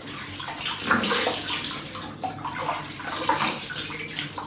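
Water splashing in a bathroom sink as hands scoop it up and splash it onto the face to rinse off face wash, in uneven, irregular splashes.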